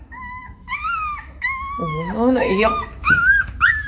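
Young puppies whining: high, drawn-out cries in several runs over about the first two seconds and again near the end.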